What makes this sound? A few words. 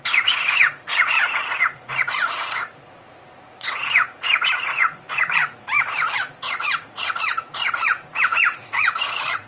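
cockatiel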